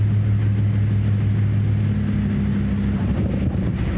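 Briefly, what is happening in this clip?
Twin piston engines of a Cessna 310 running in a steady, loud drone.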